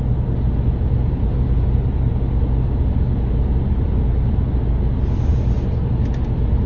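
Steady low hum inside a stationary car's cabin, with a few faint ticks near the end.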